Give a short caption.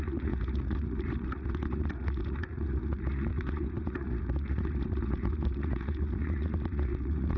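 Mountain bike riding fast down rough dirt singletrack, picked up by a GoPro mounted on the bike: a loud, steady rumble of wind and trail noise, with the constant rattle of the bike over the ground.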